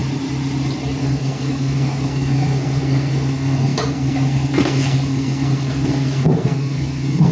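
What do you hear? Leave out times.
Scattered clicks and knocks of spice jars and a canister being handled and opened over a cooking pot.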